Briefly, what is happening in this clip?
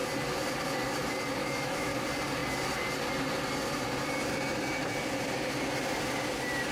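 Light propeller aircraft's engine and propeller running steadily, heard from inside the cockpit.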